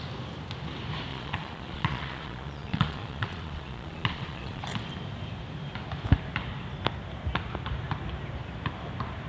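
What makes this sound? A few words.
footsteps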